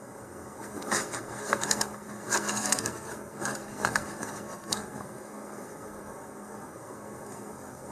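Handling noise from marking a cardboard rocket body tube: a cluster of light clicks and scrapes from a steel ruler and pencil during the first half, then only a faint steady hum.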